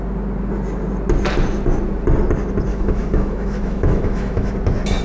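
Chalk tapping and scraping on a chalkboard as a chemical formula is written: irregular short strokes and taps, over a low steady hum.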